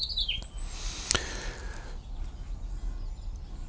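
A few faint, high bird chirps near the start over a low steady background hum, with a single sharp click a little over a second in.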